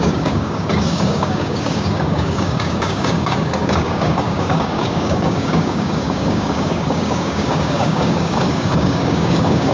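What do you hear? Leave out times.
A small 4-4-0 steam park train's open passenger cars rolling along the track: steady rumble and rattle of wheels on rails.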